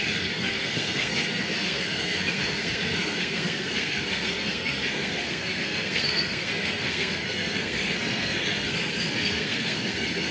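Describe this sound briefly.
Loaded freight train of open-top coal wagons rolling steadily past: the continuous noise of steel wheels running on the rails.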